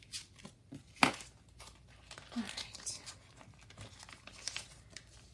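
Clear plastic stamp packaging crinkling, with light clicks and taps as red rubber stamps are pulled out of the sleeve and handled; one sharper click comes about a second in.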